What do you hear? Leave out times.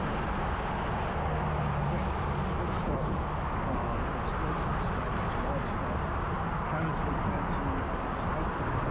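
Steady road traffic noise from cars driving in the lanes alongside, mixed with wind rushing on the microphone of a moving bicycle.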